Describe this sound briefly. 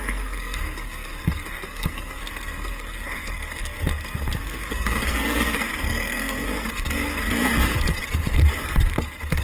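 Dirt bike engine running and revving as the bike is ridden over a rough, muddy forest trail. Steady low wind buffeting on the camera microphone, with frequent knocks and clatter from the bumps.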